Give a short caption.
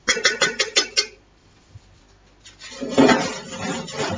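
A utensil working in a big aluminium bowl of stew: a quick run of about seven sharp clinks.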